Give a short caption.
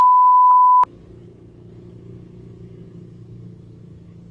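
Steady 1 kHz test tone.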